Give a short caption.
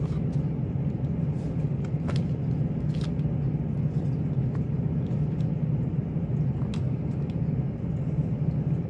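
A steady low hum throughout.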